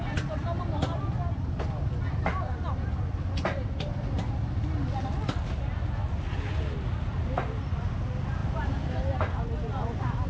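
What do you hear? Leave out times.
Busy open-air market ambience: voices of people talking in the background over a steady low rumble, with scattered small clicks and knocks.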